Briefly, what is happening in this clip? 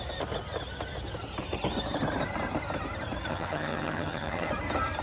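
Dry corn stubble crunching and crackling under footsteps and the wheels of battery-powered kids' ride-on toys (Power Wheels), with a steady low rumble underneath.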